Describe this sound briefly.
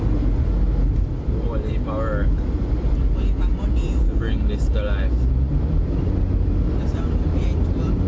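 Car on a highway heard from inside the cabin: a loud, steady rumble of road and engine noise.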